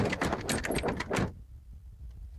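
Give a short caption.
Metal tool chest drawers being pulled open and pushed shut on their slides: a run of short sliding rattles and clacks.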